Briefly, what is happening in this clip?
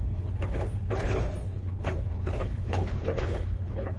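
Hitachi Zaxis 210 excavator's diesel engine running steadily under load, heard from inside the cab, with a hydraulic whine and scattered clanks and knocks as the arm and bucket work the ditch.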